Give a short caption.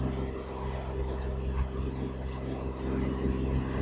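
Sailboat's auxiliary engine running steadily under way at a constant speed, a low, even drone.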